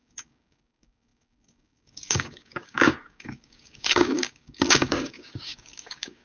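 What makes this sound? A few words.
plastic wrap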